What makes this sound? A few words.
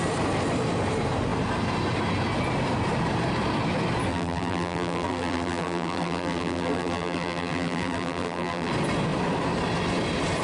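freight train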